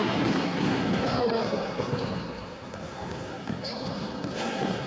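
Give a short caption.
A futsal ball being kicked and bouncing on a hard indoor court, a few sharp thuds echoing in a large sports hall, under players' shouts.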